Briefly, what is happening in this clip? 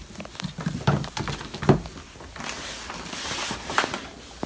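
Two kittens' paws pattering and scrabbling on a quilt and a bare wooden floor.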